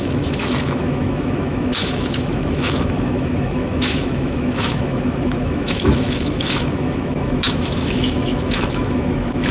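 Mesh stress ball filled with gel water beads squeezed by hand, giving short wet squishing and crackling sounds about every one to two seconds.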